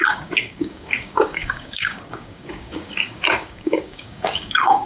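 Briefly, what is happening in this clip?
Close-miked mouth sounds of eating a soft chocolate dessert off a skewer.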